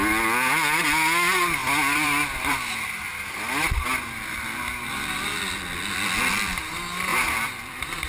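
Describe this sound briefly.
Vintage 125cc two-stroke motocross bike engine revving hard up and down as it is raced, heard from a helmet-mounted camera. The pitch climbs and drops again and again with throttle and gear changes, with a few brief knocks along the way.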